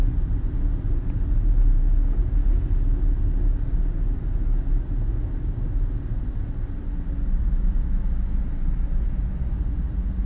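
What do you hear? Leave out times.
Car driving on city streets: a steady low rumble of engine and tyre noise.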